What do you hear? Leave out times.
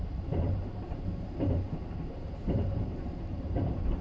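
Running noise of a 285-series electric sleeper train heard from inside a passenger compartment: a steady low rumble with scattered short clacks of the wheels on the rails.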